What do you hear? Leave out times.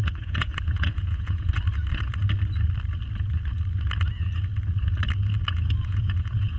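Pedal go-kart rolling over the track, picked up through a camera mounted on its frame: a steady, loud low rumble with many small rattles and clicks.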